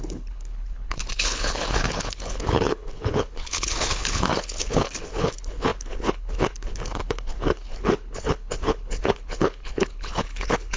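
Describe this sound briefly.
Ice being bitten and chewed close to a clip-on microphone: crisp, repeated crunching.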